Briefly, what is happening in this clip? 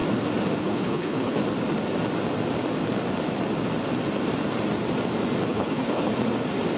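Korean launch vehicle (Nuri) third-stage 7-tonne-class kerosene–liquid-oxygen rocket engine firing steadily during a long hot-fire test: a continuous, even rushing noise that holds one level without change.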